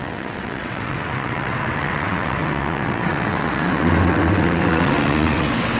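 A flatbed tow truck's diesel engine drives past on the street, growing louder to a peak about four seconds in and then easing off as it moves away, over steady city traffic noise.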